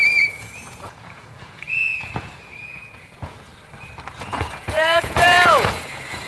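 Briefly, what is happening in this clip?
Downhill mountain bikes rattling down a rough, rooty forest track as riders pass one after another, with spectators shouting encouragement.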